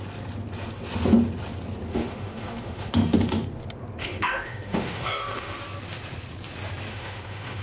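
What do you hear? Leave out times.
Milky tea being poured from a steel saucepan through a plastic tea strainer into paper cups.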